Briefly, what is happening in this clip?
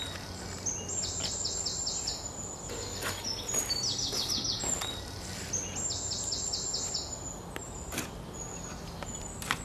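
Yard birds: small birds chirping.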